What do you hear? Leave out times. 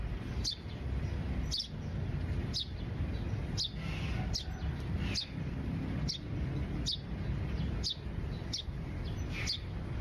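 A small caged songbird chirping.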